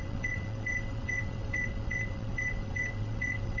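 Konica Minolta bizhub copier touch panel beeping once for each key pressed as a password is typed: about ten short, high beeps, two or three a second at uneven spacing, over a steady low hum.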